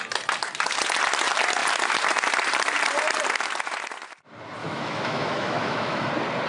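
Audience applauding, the clapping thinning out after about four seconds; then, after a sudden cut, a steady background din with voices.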